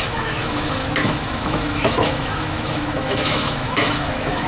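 A wooden spatula scrapes and knocks around a clay pot, stirring a chili masala frying in coconut oil over a low steady sizzle. The strokes come about once a second.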